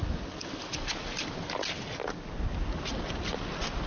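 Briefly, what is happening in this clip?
Wind rumbling on the microphone, with irregular sharp clicks and taps scattered through it.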